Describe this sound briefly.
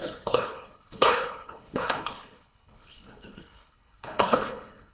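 Long metal spoon stirring rice and masala in a stainless steel pot, scraping and clinking against the pot's side in irregular strokes that ring briefly.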